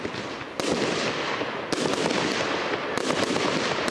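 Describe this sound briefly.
Royal Fireworks 'Thunder Flower' 70-shot salute cake firing: a rapid, unbroken string of shots launching and bursting with loud bangs.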